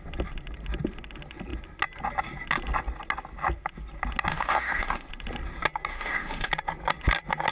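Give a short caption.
A wheeled dryland mushing rig rolling fast over a bumpy dirt forest trail behind a pulling husky. It gives an uneven rumble and rattle, with jangling metal fittings and frequent irregular knocks.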